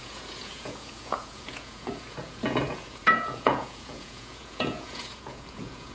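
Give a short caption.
Wooden spoon stirring meat and whole potatoes in a thick sauce in a metal cooking pot on the stove, over a steady sizzle.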